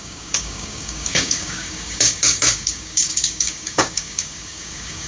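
Metal clicks and taps of an Allen wrench being worked into and against a small carburetor screw. The clicks are scattered, with a quick run of three sharp ones about two seconds in and lighter taps after.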